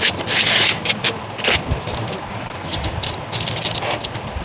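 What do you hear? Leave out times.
Hands handling small craft pieces at close range.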